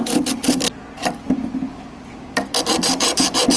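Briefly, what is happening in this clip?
A hacksaw blade sawing into the glued seam of a plastic phone charger casing to split it open: quick, even back-and-forth rasping strokes in two spells.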